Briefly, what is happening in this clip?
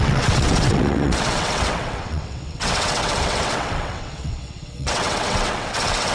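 Automatic rifle fire in repeated bursts, about six bursts of rapid shots separated by short pauses.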